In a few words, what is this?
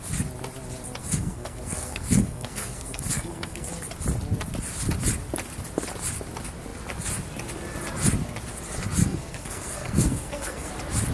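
footsteps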